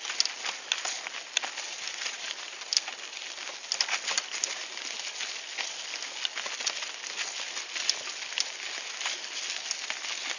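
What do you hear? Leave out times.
Bicycle tyres rolling over dry, burned leaf litter and pine needles on a sandy trail: a continuous crackling hiss full of small clicks and snaps.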